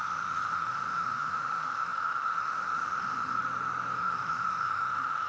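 Chorus of 17-year periodical cicadas: a steady, unbroken high-pitched drone of many insects calling together.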